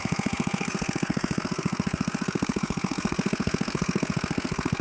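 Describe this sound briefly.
Vintage 1941 Briggs & Stratton Model A single-cylinder engine running steadily with rapid, even firing strokes.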